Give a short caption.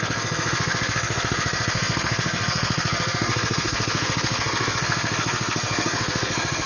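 Single-cylinder four-stroke engine of a custom Baja MB165 minibike idling steadily.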